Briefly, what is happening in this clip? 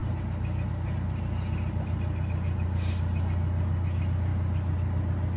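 A narrowboat's inboard diesel engine running steadily at cruising speed, a deep even drone.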